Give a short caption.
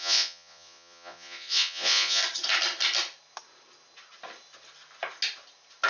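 Wooden dog puzzle toy clattering and scraping in irregular bursts as a small dog noses and paws at its sliding drawers and lids.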